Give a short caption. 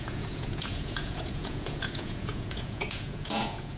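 Scattered light clicks and taps of food handling: peeled kiwis being set down and moved on a ceramic plate.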